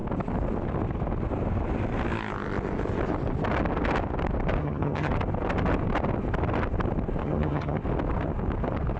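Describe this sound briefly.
Wind rushing over the microphone, with a Yamaha NMAX scooter's engine and its tyres on the road running steadily while riding.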